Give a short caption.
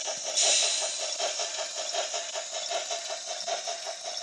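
Gn15 model locomotive running on its track.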